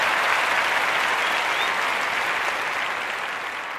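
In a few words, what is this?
applause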